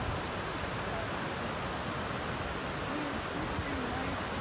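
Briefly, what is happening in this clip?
Steady rush of flowing water from a stream or waterfall.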